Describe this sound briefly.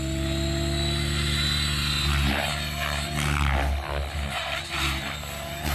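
Electric RC helicopter with an Egodrift 4530HS motor spooling up.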